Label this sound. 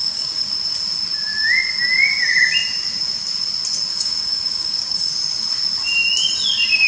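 bird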